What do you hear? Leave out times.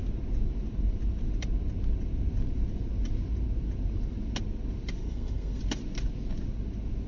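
Car driving slowly, heard from inside the cabin: a steady low rumble of engine and tyres, with scattered small clicks and rattles.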